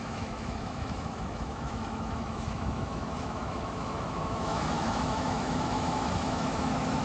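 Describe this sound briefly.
John Deere combine harvesting corn close by, its engine and threshing machinery running steadily.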